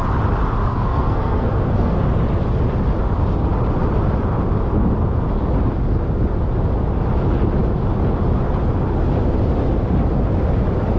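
Car driving on a wet, slushy road: a steady rush of tyre and road noise.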